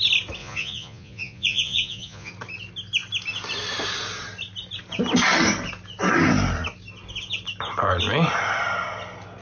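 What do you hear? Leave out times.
Young chicks peeping, with short high chirps scattered throughout.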